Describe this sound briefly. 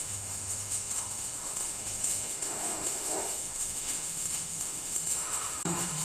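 Dosa batter sizzling steadily on a hot non-stick tawa, with a few sharp scrapes of a ladle and a flat spatula against the pan.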